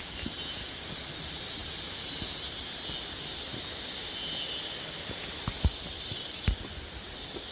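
Steady high-pitched insect chorus of a tropical forest, with two sharp knocks about five and a half and six and a half seconds in.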